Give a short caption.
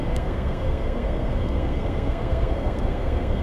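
Steady low rumbling background noise outdoors, with a few faint clicks.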